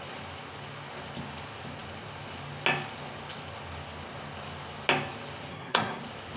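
Food sizzling in a pan while being stirred, with three sharp metal knocks of a spoon against the pan, the last two close together near the end.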